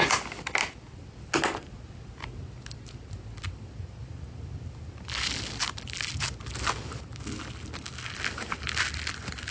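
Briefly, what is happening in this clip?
Small plastic toys and a zippered purse being handled: scattered sharp clicks, taps and rustles.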